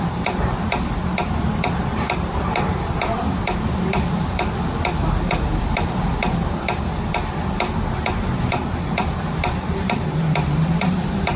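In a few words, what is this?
solar dancing toy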